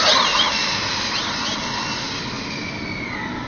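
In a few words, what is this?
RC car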